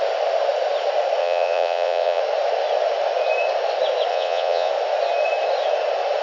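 Steady noise throughout, with faint, brief chirps and whistles of small birds scattered over it, including a quick run of four notes about halfway through.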